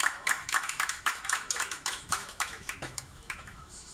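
Hand clapping: sharp, irregular claps several times a second, thinning out near the end.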